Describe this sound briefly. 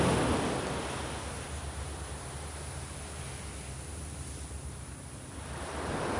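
Pacific Ocean surf breaking and washing up a sand beach.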